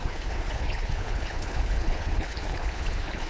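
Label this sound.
stream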